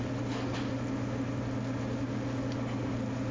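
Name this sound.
frying pan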